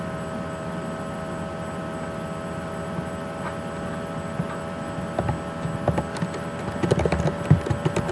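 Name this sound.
keyboard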